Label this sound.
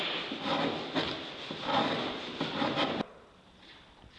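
file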